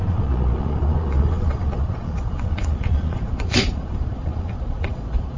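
Screwdriver turning small screws into a laptop's metal chassis: faint handling rustle and small scattered ticks, with one sharp click about two-thirds of the way through.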